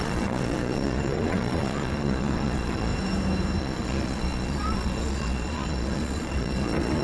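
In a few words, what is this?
steam train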